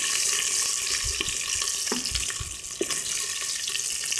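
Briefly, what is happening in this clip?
Oil and red paste sizzling in a metal pot over a wood fire while being stirred.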